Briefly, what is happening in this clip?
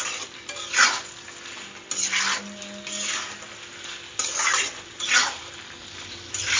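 Spatula scraping and stirring chicken pieces in thick masala in a kadai.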